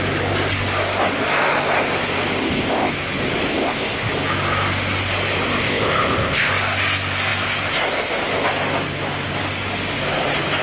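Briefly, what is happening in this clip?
High-pressure car-wash lance blasting a water jet onto a dirt bike's wheel and engine.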